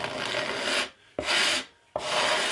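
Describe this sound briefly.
Card scraper drawn along the wooden side of a bass guitar's neck and fretboard in a few long strokes.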